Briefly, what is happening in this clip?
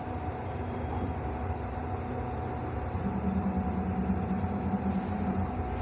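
Steady low mechanical rumble and hum with a constant whine.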